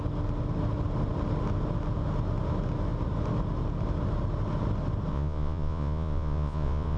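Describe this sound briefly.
BMW E34's V12 engine under full throttle at high revs, heard from inside the cabin, pulling toward top speed.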